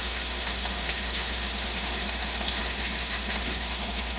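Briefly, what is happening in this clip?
Steaks frying in hot oil in a pan.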